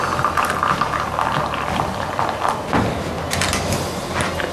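Just-boiled water pouring from a Tefal electric kettle into a ceramic baking dish around foil-covered ramekins, filling a water bath: a steady splashing stream that tails off after two to three seconds, then a light knock about three seconds in.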